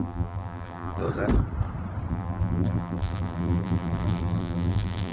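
A single heavy thump a little under one and a half seconds in, over a steady low rumble, with a few faint clicks later on.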